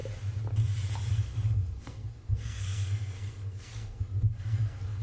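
A marker drawing lines on paper: scratchy rubbing in several separate strokes, each a fraction of a second long, over a steady low hum.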